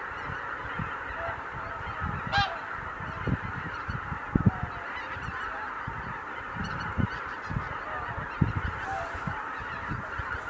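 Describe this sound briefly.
A large flock of greater white-fronted geese calling in flight, many overlapping honking calls forming a dense, continuous chorus as the flock takes off and flies out together. Scattered low thumps run through it.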